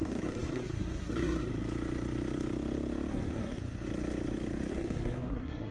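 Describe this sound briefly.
Husqvarna FX 350 dirt bike's single-cylinder four-stroke engine running under throttle on a trail, its pitch rising and falling as the rider works the throttle.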